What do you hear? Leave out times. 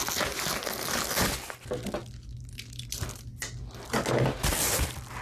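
A padded paper mailer being slit with a knife and torn open, its paper crinkling and ripping.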